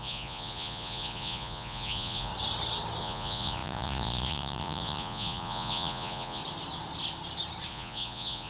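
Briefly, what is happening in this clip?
Many small birds chirping at once, a continuous chatter of quick high chirps.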